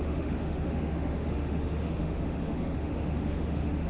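Steady machinery drone: a low, even hum under a constant hiss, with no breaks.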